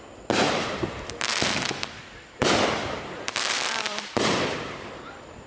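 Aerial firework shells bursting overhead: about five loud bangs a second or two apart, each fading out over a second or more, with a few sharp crackles in between.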